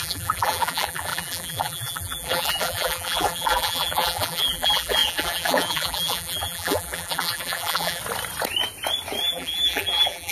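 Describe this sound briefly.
Bare feet treading clothes in a plastic basin of soapy water: irregular sloshing and squelching strokes, with short high squeaks recurring throughout.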